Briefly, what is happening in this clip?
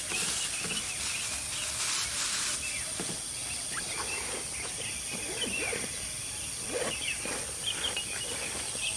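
Evening outdoor ambience: a steady high insect drone with scattered bird chirps throughout. Over it come soft rustles of food and plastic bags being handled.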